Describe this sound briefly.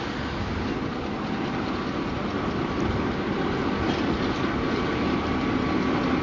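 Chicago Central & Pacific diesel freight locomotives running past with their train, a steady engine drone mixed with wheel and rail noise.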